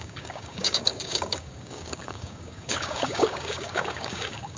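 A few sharp clicks about a second in, then a large mirror carp splashing in the shallows at the shore from about three seconds in as it is landed by hand.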